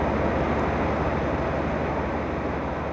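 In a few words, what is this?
diesel train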